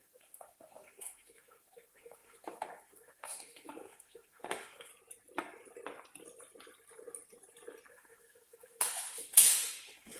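Pumpkin cubes dropping with wet plops and knocks into a stainless steel pot of shrimp and chicken cooking in a little liquid, scraped off a glass dish with a spoon. Near the end a louder scraping burst comes as the pot is stirred with a wooden spoon.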